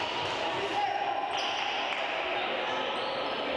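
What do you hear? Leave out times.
Basketball bouncing on a wooden court during play, with players' voices calling out, echoing in a large sports hall.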